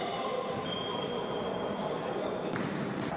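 Indoor floorball game noise: a steady din of players' and spectators' voices echoing in the hall, with two sharp knocks from the play about half a second apart near the end.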